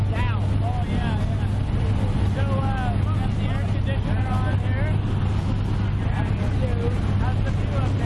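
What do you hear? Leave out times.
Steady low drone of a small propeller plane's engine heard inside the cabin in flight, with voices talking over it.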